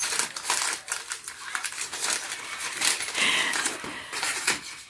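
Packaging crinkling and crackling in irregular bursts as a parcel is unwrapped by hand.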